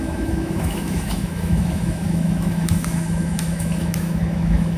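Cabin noise of a Boeing 737-900ER taxiing: a steady low rumble with a constant hum from the engines and airframe, which grows steadier about one and a half seconds in.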